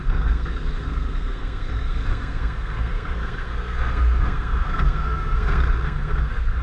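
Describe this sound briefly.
Suzuki Burgman 650 maxi-scooter riding along an open road: a steady engine drone under heavy wind rumble on the microphone.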